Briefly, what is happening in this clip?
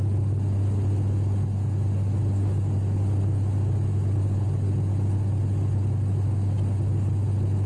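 ATR turboprop airliner's engines and propellers heard from inside the cabin during the climb after take-off: a loud, steady drone with a strong low hum that does not change.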